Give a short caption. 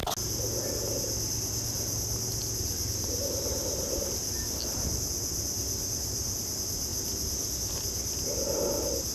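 Steady high-pitched drone of insects in tropical mangrove forest, two bands of continuous shrilling.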